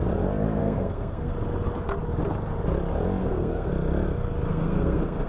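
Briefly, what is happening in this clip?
Motorcycle engine running under a rider's throttle on a rough dirt trail, its pitch rising and falling as the throttle is opened and closed.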